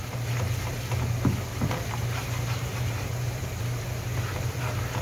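Butter and flour sizzling in a nonstick frying pan as a slotted plastic spatula stirs and scrapes through it: a roux cooking for white sauce. A couple of knocks of the spatula on the pan come about one and a half seconds in, over a steady low hum.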